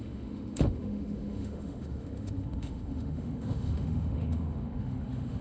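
Steady low rumble of a car running, heard from inside the cabin, with a single sharp click about a second in.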